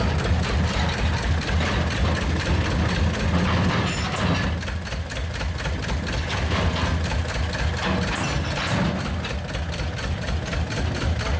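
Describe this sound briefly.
A narrow-gauge train of steel skip wagons clattering past over the track.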